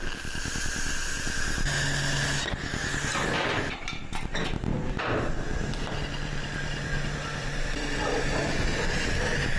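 TIG welding arc on an exhaust pipe joint: a steady hiss with a fine crackle running through it and a low hum underneath.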